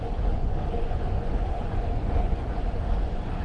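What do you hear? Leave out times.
Wind rushing and buffeting the microphone, with road noise from the tyres, as a Brompton folding bike speeds downhill.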